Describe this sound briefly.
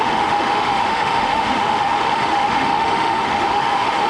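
Small manual metal lathe running at a steady speed, its drive making an unchanging whine at one pitch over a mechanical hum.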